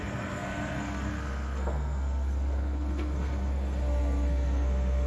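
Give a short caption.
Komatsu hydraulic excavator's diesel engine running steadily under load with a steady hydraulic whine as it digs and loads rubble, with sharp knocks of concrete debris now and then.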